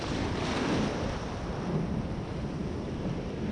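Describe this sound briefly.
Broken surf foaming and rushing around a sailing kayak's hull and outrigger floats, mixed with heavy wind buffeting on the microphone.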